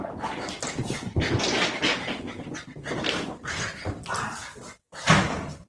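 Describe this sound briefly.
A Border terrier and a French bulldog playing rough, making dog play noises in broken spells.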